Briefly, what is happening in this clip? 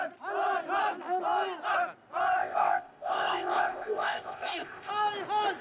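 Many car horns sounding together in long, held, overlapping blasts from a line of cars.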